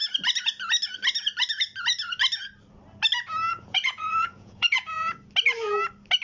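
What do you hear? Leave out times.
Cockatiel chattering.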